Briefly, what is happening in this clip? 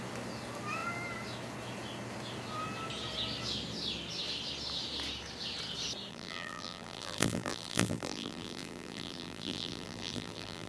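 Birds chirping in repeated bursts of high, quick notes, with short whistled calls between them.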